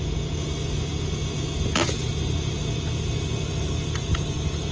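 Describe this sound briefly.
A single shot from an Umarex Gauntlet .22 PCP air rifle.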